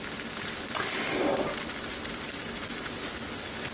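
Almond-flour pancake batter frying in hot coconut oil in a skillet: a steady sizzle with small pops and crackles now and then.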